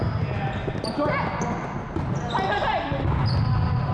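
Sneakers squeaking on a hardwood gym floor as volleyball players shuffle and move during a rally: many short, high squeals, some sliding up or down in pitch, over the rumble of footsteps in a large reverberant hall. A single sharp knock comes about two seconds in.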